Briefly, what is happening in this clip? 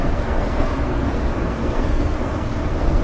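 Low drone of a passing inland cargo barge's engine, mixed with wind rumbling on the microphone in gusts.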